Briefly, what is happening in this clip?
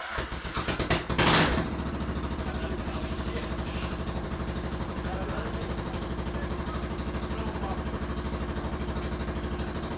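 Riding-mower engine running with its muffler off on its first start after a rebuild, idling steadily and revved up briefly several times.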